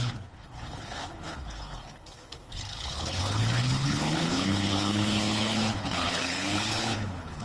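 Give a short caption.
Demolition-derby minivan engines revving hard.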